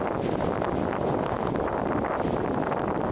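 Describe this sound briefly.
Wind rushing over the camera's microphone in flight under a towed parasail.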